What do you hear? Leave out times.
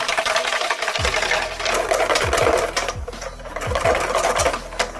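Wire balloon whisk beating heavy cream by hand in a stainless steel bowl: a fast, steady clatter of the wires clicking and scraping against the metal.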